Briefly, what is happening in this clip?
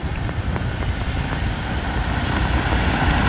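Raindrops pattering on an umbrella over a steady rain hiss.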